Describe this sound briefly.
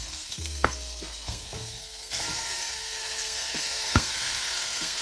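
Floured beef stew meat sizzling as it is tipped into hot oil in a stir-fry pan to brown.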